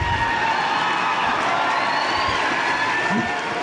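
Audience applauding and cheering in a steady wash of clapping, with a few raised voices through it.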